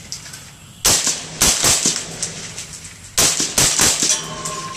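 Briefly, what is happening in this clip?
Suppressed 5.56 mm Bushmaster ACR carbine firing through an AAC M4-2000 suppressor.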